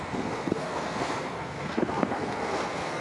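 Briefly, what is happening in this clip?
Wind buffeting the microphone and water rushing and splashing past the hull of a small boat under way, a steady rough noise with uneven surges.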